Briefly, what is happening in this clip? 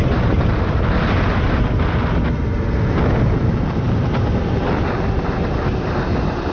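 Wind rushing over the camera microphone while riding an electric dirt bike at speed, with a faint motor whine that slowly falls in pitch.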